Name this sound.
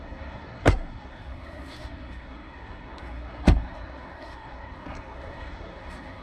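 car door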